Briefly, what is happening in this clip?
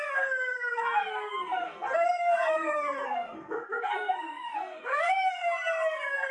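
Brown poodle howling over and over, each howl sliding down in pitch, with a man's lower howl joining in at times.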